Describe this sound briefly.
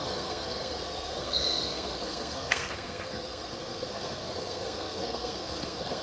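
Swiss volcano ground fountain firework burning, spraying sparks with a steady hiss.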